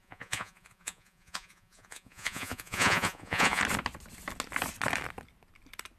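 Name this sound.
plastic bag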